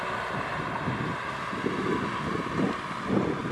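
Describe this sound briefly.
Kubota M6040SU tractor's diesel engine running steadily under load as it pulls a disc plough through dry soil, with wind buffeting the microphone in irregular gusts.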